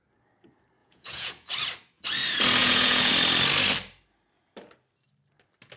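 Power drill driving screws into a plywood wall panel: two short trigger bursts, then one longer run of about a second and a half that spins up in pitch as it starts. A few light clicks follow near the end.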